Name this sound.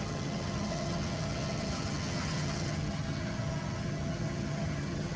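excavator engine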